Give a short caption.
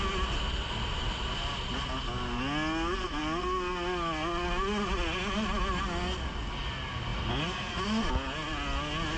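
Motocross motorcycle engine revving, its pitch rising and falling over and over with the throttle as the bike is ridden hard over dirt, heard from a camera on the bike with heavy wind rumble on the microphone.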